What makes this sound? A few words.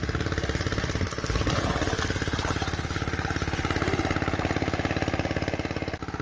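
engine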